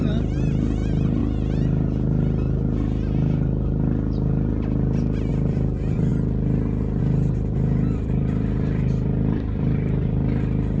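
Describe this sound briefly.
Boat's onboard generator running, a constant hum made of several steady low tones.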